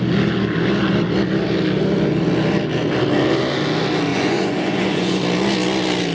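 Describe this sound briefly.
Grand Prix racing hydroplanes' engines running at speed around the course: a loud, steady engine drone whose tones shift as the boats pass.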